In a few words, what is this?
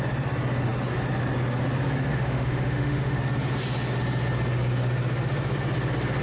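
train locomotive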